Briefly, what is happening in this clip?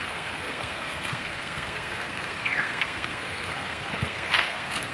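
Steady hiss of light rain falling on leaves, with a few faint short chirps.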